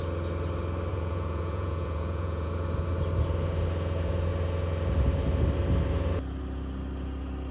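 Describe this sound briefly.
Engine of heavy construction equipment running steadily at constant speed, a low drone.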